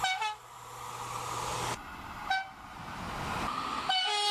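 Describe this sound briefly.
A quick run of French train horns, with roughly a dozen short blasts cut together one after another.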